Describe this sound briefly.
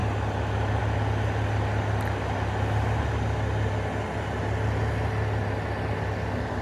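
Heavy diesel crane truck running steadily.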